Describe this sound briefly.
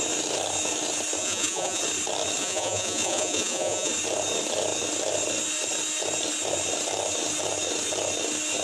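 Electric hand mixer running steadily, its beaters whipping cream made from whipping cream powder, milk and powdered sugar.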